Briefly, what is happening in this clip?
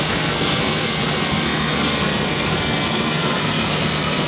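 Steady, loud engine and airflow noise heard inside an aircraft cabin in flight, an even hiss with no breaks.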